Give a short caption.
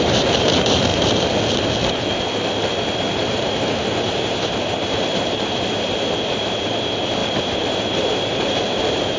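Wind rushing over the microphone of a camera mounted on a Triumph Street Triple, its 675 cc three-cylinder engine running underneath at a steady road speed.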